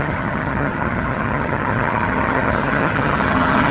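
Street traffic noise: a steady rumble of passing road vehicles, growing louder near the end.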